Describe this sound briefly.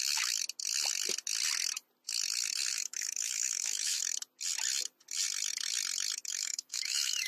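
Fishing reel clicking rapidly in stretches broken by short pauses, while a big hooked fish is played on a bent rod.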